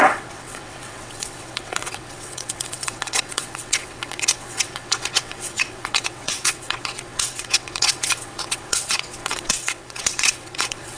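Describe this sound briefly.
Irregular sharp clicks and snaps of plastic support material being picked and broken out of a 3D-printed bearing with a pointed tool, several close together at times.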